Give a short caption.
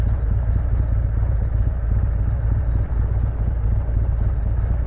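Harley-Davidson touring motorcycle riding on a gravel road, heard through a helmet-mounted mic: a loud, steady low rumble of engine and wind, with road noise from the tyres on the dirt.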